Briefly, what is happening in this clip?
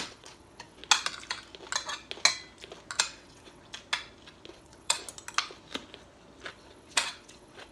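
Metal forks and spoons clinking against ceramic plates during a meal.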